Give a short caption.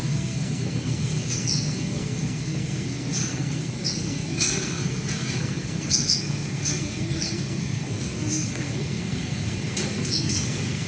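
Outdoor ambience: a steady low rumble of background noise.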